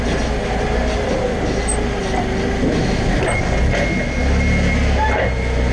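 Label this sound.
forklift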